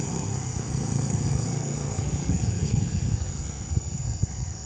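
Steady, high-pitched insect drone with a fast pulse, from crickets or cicadas in the vegetation, over a low rumble with irregular thumps that are strongest around the middle.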